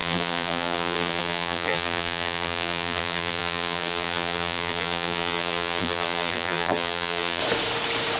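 Water running steadily through a stacked-tray hatchery incubator holding salmon eggs, with a few light clicks from the plastic trays being handled.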